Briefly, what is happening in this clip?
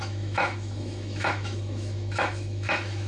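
Chef's knife slicing green bell pepper on a wooden cutting board.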